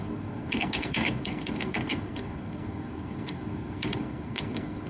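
Computer keyboard keys clicking: a quick run of keystrokes about a second in, then a few scattered single presses, over a faint steady hum.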